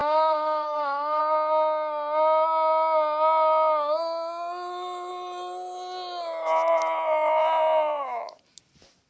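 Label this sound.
child's voice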